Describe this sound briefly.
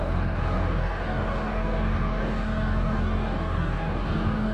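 Case backhoe loader's diesel engine running steadily while the backhoe arm digs and swings sand.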